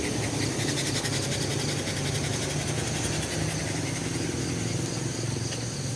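A dog panting, over a steady low rumble.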